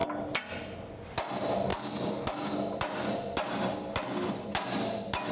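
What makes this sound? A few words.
hammer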